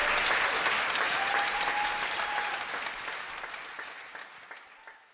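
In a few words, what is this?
audience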